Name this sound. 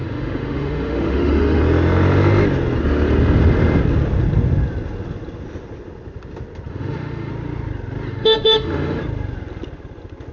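motorcycle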